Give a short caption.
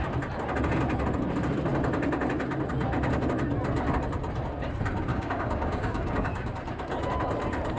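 Roller coaster train being hauled up a chain lift hill: a steady, rapid clatter of the lift chain and anti-rollback ratchet.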